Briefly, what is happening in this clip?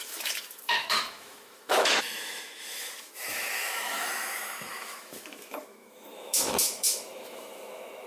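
Metal clatter and knocks of kitchen utensils against a large stainless steel stockpot of soup, with some liquid sloshing and dripping.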